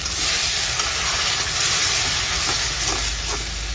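Masala frying in a kadai, hissing and sizzling hard as a little water hits the hot oil; the hiss swells about half a second in and eases off slowly. A spoon clinks against the kadai near the end.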